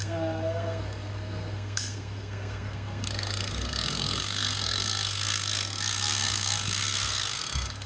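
Okuma Cavalla 5NII lever drag reel: a few sharp clicks while its handle is fitted, then the handle is cranked for about four seconds, the reel's mechanism giving a fast, dense run of fine clicks that eases off near the end.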